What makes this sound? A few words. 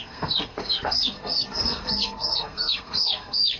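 chick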